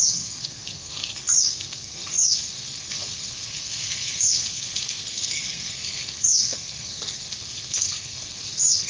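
A small bird calling repeatedly: six short, high notes, each falling in pitch, spaced one to two seconds apart, over a faint hiss.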